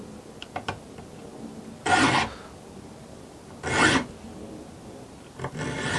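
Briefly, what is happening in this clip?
A saw file rasping across the teeth of a crosscut hand saw held in a saw vise: six slow strokes, mostly in pairs, roughly two strokes per tooth, with faint clicks between as the file is moved on. The file is old and getting dull.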